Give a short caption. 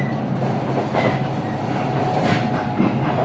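JR Kyushu 817 series electric train running between stations, heard from inside a KuMoHa 817 motor car. A steady running hum carries irregular clacks of the wheels over rail joints.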